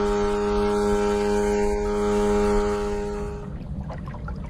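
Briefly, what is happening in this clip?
A boat's outboard motor running at a steady pitch over a low rumble of wind and hull noise.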